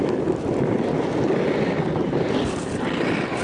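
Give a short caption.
Wind rushing and buffeting against the microphone, a loud steady roar that rises and falls in gusts.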